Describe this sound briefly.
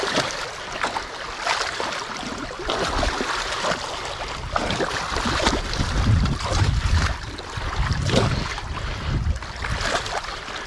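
Muddy water rushing and splashing through a freshly raked breach in a beaver dam, with irregular splashes and scrapes as a potato rake drags mud and sticks out of the gap.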